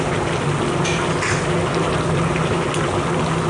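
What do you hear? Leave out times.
Dimlama stew of chicken, potatoes and tomatoes simmering in its pot, the broth bubbling steadily with a few faint pops over a steady low hum.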